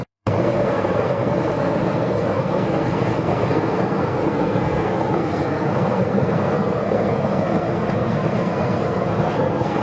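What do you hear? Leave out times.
Steady roar of a gas torch burning as the pig carcass is singed.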